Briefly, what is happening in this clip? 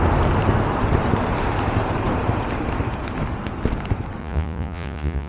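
City street noise under an elevated railway: a low traffic rumble that slowly fades, with footsteps on the pavement.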